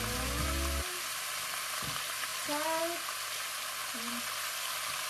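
Pork chunks frying in hot oil with browned garlic in a pot, a steady sizzling hiss.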